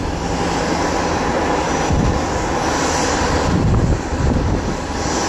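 Airbus A319-131's IAE V2500 turbofan engines on final approach, heard from the ground as a steady rushing hum. Wind buffets the microphone in a few low gusts.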